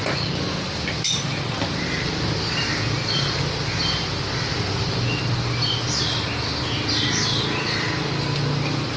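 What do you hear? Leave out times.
A spoon stirring cooked poha (flattened rice) in a pot, with scattered sharp clinks of the spoon against the pot.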